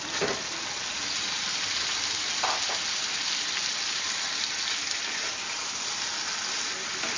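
Hot mustard oil and spice paste sizzling steadily in a pan as boiled taro leaves are tipped in and stirred with a wooden spatula, with a couple of faint knocks.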